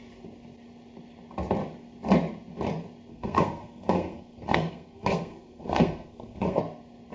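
Hand-crank can opener being turned around the lid of a metal tin, cutting it open in a regular series of strokes, about three every two seconds, starting about one and a half seconds in.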